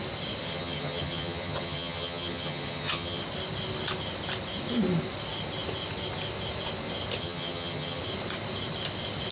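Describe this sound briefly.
Crickets chirping steadily in an even, pulsing rhythm.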